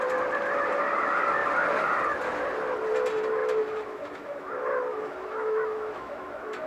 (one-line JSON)
{"title": "Unnamed Road, Nozakigō, Ojika, Kitamatsuura, Nagasaki, Japan - Whistling Fence at the Onset of a Typhoon", "date": "2019-10-23 12:30:00", "description": "Nozaki Jima is uninhabited so the fences once used to keep wild boar away from the crops are not maintained and many lie rusted and twisted from the wind and rain. This was recorded at the onset of a typhoon so the wind was especially strong.", "latitude": "33.19", "longitude": "129.13", "altitude": "36", "timezone": "Asia/Tokyo"}